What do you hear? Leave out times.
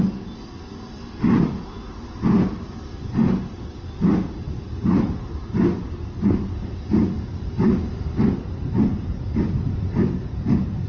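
Steam locomotive starting away.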